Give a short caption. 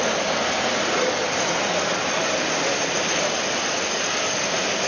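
Live-steam gauge 1 model steam-turbine locomotive running: a steady, unbroken steam hiss with no exhaust beats, the continuous exhaust typical of a turbine drive.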